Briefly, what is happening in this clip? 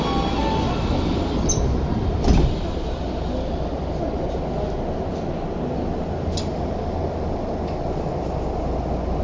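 Tokyu 5050 series train doors closing at a station stop: a few short tones, a click.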